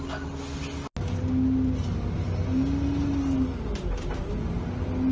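Engine of an Alexander Dennis Enviro 400 double-decker bus, heard from the lower deck. It runs steadily at first, and the sound cuts out for an instant about half a second in. Then the bus pulls away and the engine note rises and falls back three times as it changes up through the gears.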